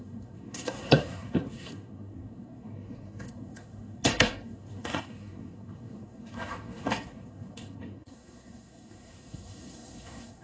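A ladle clinking and knocking against a stainless steel pot and the slow cooker's pot as cooked carrots are scooped across: a handful of sharp clinks over a steady low hum. About eight seconds in, this gives way to a faint sizzle of celery and shallots sautéing in a pan.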